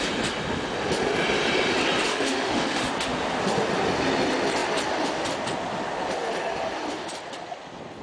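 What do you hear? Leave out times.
Passenger coaches of a departing express train rolling past close by, their wheels clacking over rail joints with a steady rumble.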